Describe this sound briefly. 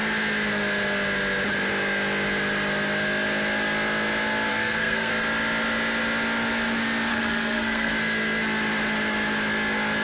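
Kawasaki Z800's inline-four engine cruising at a steady speed on the highway.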